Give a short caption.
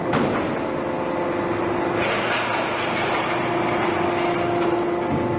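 Boldrini 300-ton dishing press at work on a steel plate, its hydraulics giving a steady hum with a higher whine running through.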